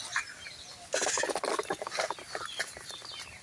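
Hard plastic toys clattering, a small plastic toy being set down among others in a plastic box: a short rattling clatter about a second in, then a few light clicks.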